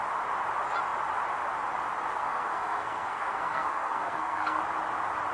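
Canada geese giving a few faint honks over a steady hiss.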